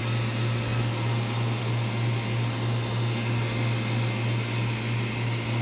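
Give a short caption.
Refrigeration vacuum pump running steadily with a constant low hum, evacuating an air-conditioning refrigerant circuit, its gas ballast being closed to pull a deeper vacuum.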